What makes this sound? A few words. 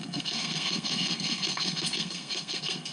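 airsoft gun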